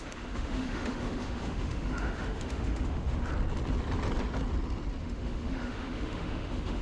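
Mountain bike riding fast down a dirt trail: wind rumbling over the GoPro's microphone, tyres on loose dirt, and scattered clicks and rattles from the bike.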